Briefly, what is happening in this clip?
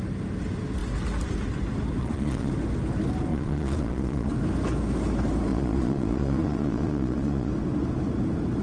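Boeing 737 MAX landing roll heard from inside the cabin: a deep roar of engines and runway rumble.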